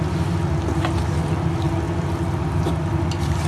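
Wooden spoon stirring minced chicken in a large aluminium pot, with a few light knocks of the spoon against the pot over a steady low rumble.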